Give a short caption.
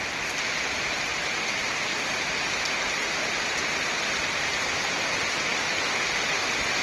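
Steady rain falling on foliage, grass and paving stones.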